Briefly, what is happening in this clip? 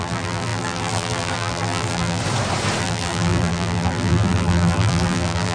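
Heavy rain falling on a flooded street, a steady hiss of drops on water.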